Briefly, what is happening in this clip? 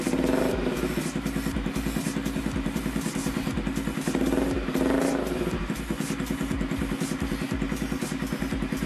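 Bajaj Pulsar 200NS single-cylinder engine idling through an aftermarket Yoshimura slip-on exhaust.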